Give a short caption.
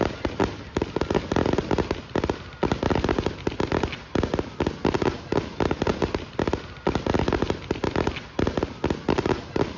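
Aerial fireworks barrage.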